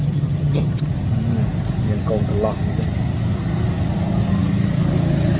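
A steady low hum like an idling motor, with a few short high squeaks from a young long-tailed macaque about two to two and a half seconds in.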